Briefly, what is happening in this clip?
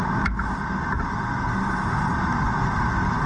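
Steady mechanical drone heard underwater, continuous and unbroken, with a strong hum over a low rumble.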